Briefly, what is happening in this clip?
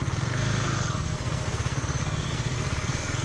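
KTM Duke's single-cylinder engine running under a rider's camera, with heavy wind rush at road speed and the engine note gliding slowly.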